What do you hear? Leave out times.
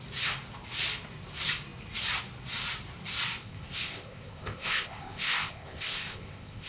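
A few light knocks.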